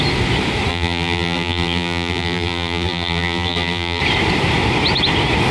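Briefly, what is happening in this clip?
Steady rushing of river water under many short bird chirps scattered throughout.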